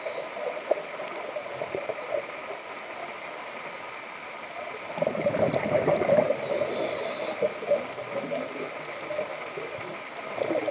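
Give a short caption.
Scuba diving underwater: a diver breathing through a regulator, short hisses of inhalation and gurgling rushes of exhaled bubbles.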